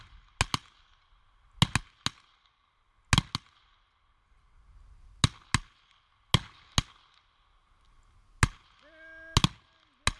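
Revolver shots fired in a rapid, irregular series: more than a dozen sharp cracks, some in close pairs, each with a short ringing tail.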